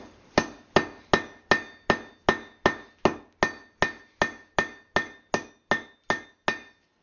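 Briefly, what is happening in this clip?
A hand hammer forges a red-hot piece of steel held in tongs on an anvil.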